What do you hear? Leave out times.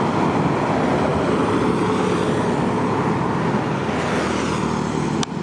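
Road traffic: motorbikes and other vehicles passing one after another, each pass swelling and fading over a constant hum.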